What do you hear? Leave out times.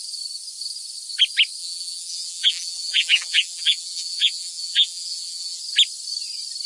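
Small songbirds giving short, sharp chip calls in loose clusters, about two dozen in all, each note dropping quickly in pitch. Under them runs a steady, high hiss.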